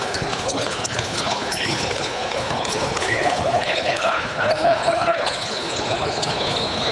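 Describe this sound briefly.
Basketball game in a large gym: a ball dribbling and bouncing on the hardwood and sneakers squeaking, under continuous overlapping chatter and shouts from players and spectators.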